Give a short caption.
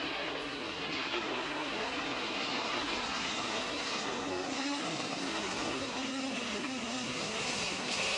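Antonov An-124 Ruslan's four D-18T turbofan engines on landing approach.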